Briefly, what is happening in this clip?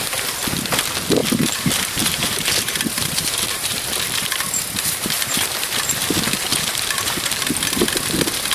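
Mountain bike rolling over a dirt and gravel trail, heard through a camera mounted on its handlebar: steady tyre and trail noise with a constant clatter of small knocks and rattles.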